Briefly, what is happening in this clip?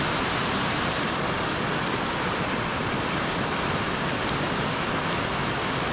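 Shallow river water rushing over a line of rocks and through a riffle: a steady, even rush with no breaks.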